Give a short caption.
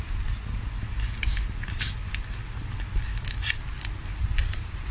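Newborn Boston Terrier puppies suckling at their mother's teats: faint, irregular wet smacking clicks over a low rumble.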